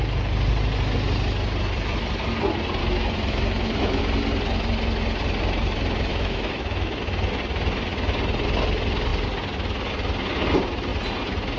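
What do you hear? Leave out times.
Diesel engine of an Escorts mobile crane running with a steady low rumble while it hoists a load.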